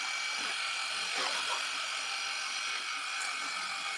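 Xenon CDHPW2160 cordless pressure washer running: the steady sound of its battery-powered brushed pump motor under the hiss of the high-pressure water jet spraying onto a car's body panels.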